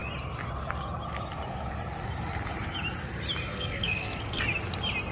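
Outdoor ambience: scattered short bird chirps and a steady high insect buzz over a constant low rumble.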